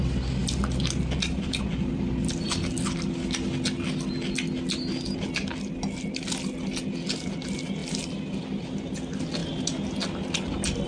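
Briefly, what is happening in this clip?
A person eating rice and egg korma by hand: chewing with many short wet mouth clicks, and fingers mixing the rice on the plate. A steady low hum runs underneath.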